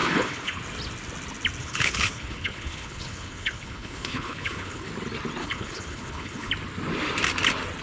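African elephants in a waterhole blowing water out through their trunks in hissing sprays and splashes: one right at the start, a short one about two seconds in, and a longer one near the end. Faint, brief high chirps sound in between.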